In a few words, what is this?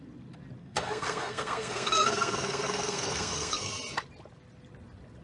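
coolant spray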